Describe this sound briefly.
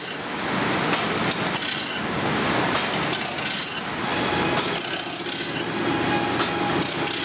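Automatic bandsaw blade sharpener grinding the teeth of a wide band-mill blade.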